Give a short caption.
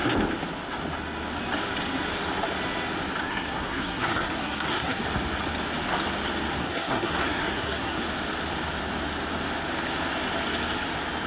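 Volvo EC210B crawler excavator working: steady engine and hydraulic noise.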